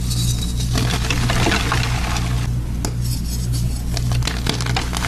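Hands crushing and snapping blocks of dyed gym chalk: dry, dense crunching and crumbling, with a single sharp crack about three seconds in.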